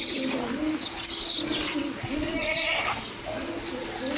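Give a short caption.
Domestic pigeons cooing, with many quick high bird chirps going on all through.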